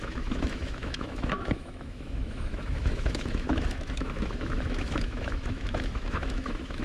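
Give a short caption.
Mountain bike descending a rough trail: the tyres run over rocks and roots while the chain and frame clatter in a dense, uneven run of knocks.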